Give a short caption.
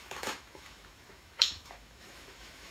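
Mostly near silence with a few short, sharp clicks and rustles from a person eating at a table.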